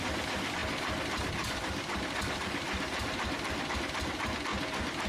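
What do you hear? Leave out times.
Engine of a log band sawmill running steadily with a fast knocking rhythm.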